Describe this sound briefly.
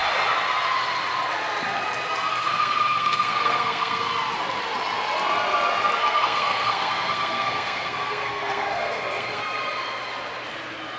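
Basketball bouncing on a hardwood gym floor.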